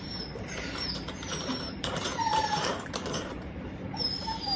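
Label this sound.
animal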